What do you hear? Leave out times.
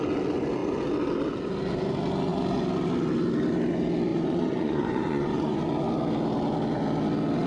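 Simulated engine sound from an onboard sound module on a Traxxas TRX6 Mercedes G63 6x6 RC crawler, running steadily with small rises and falls in pitch as the throttle changes.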